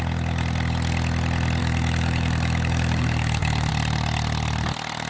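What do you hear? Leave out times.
Old farm tractor's engine being started.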